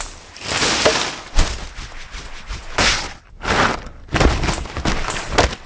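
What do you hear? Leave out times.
Leaves and foliage being handled close to the microphone: rustling and crumpling, broken by sharp snaps of stems or twigs.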